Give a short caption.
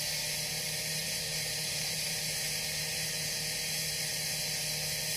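Diesel engine of a heavy machine running steadily at an even speed, with a steady high hiss over it. No pile-driving blows are heard.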